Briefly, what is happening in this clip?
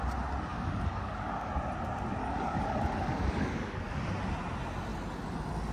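Road traffic.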